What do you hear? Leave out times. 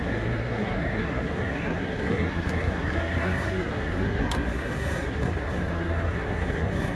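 Steady outdoor city ambience, mostly a low, even rumble of road traffic.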